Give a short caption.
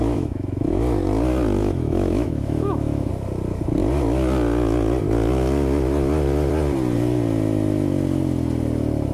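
Kawasaki KFX 450R quad's single-cylinder four-stroke engine running under throttle while being ridden, its revs rising and falling repeatedly.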